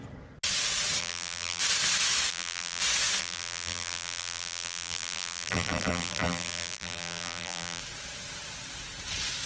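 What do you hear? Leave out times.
Wooden spoon stirring chopped onions in olive oil in a frying pan, in separate scraping strokes.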